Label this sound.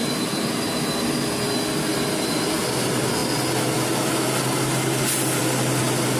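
truck engine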